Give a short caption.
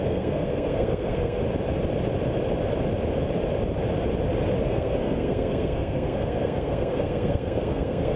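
Ultralight weight-shift trike in flight: the steady drone of its engine and pusher propeller, mixed with wind rushing over the microphone.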